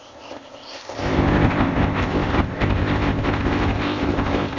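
Hobao Hyper GT 1/8 scale electric RC rally car driving over gravel, heard through a camera mounted on the car: a loud rumble of tyres and chassis on stones, with wind buffeting the microphone. The noise comes in abruptly about a second in.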